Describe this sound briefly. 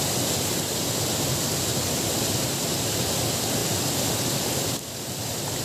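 Water rushing steadily over the spillway of a full lake as it overflows.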